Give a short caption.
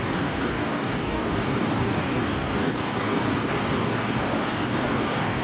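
Flight-deck noise of a Boeing 767-300ER accelerating down the runway at takeoff thrust: a steady rush with a low rumble.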